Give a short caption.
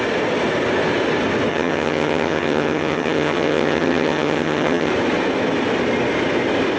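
Long freight train of container wagons passing close by at steady speed, a continuous rumble of wheels running on the rails.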